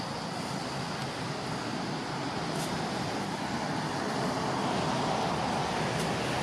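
Steady rushing outdoor background noise, with a faint click about two and a half seconds in. No monkey cries are heard.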